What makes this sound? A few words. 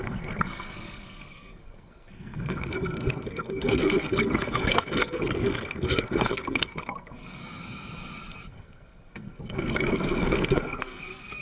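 scuba regulator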